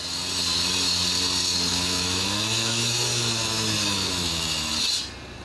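A small-engined power tool running hard, its pitch rising to a peak about halfway and then falling, over a loud hiss; it stops abruptly about five seconds in.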